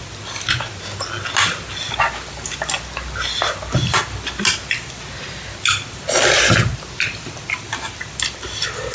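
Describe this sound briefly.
Chopsticks and a metal fork clicking and scraping against a saucepan of pasta, with chewing. There are many small clicks and knocks, and a few louder scraping bursts.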